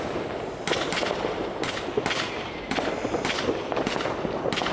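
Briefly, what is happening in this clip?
WECO Stardust compound fireworks battery firing its opening coloured stars in rapid succession.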